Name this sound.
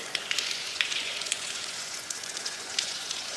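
dripping water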